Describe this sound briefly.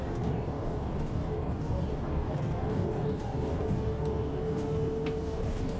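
Volvo B10M-55 bus under way, heard inside the passenger saloon: its underfloor diesel engine and ZF Ecomat automatic gearbox run with a steady low drone and a steady whine.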